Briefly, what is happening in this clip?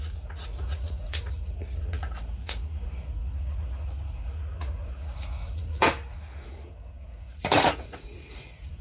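Steel parts of a chain hoist's gear train and housing clinking and knocking as they are handled and fitted by hand.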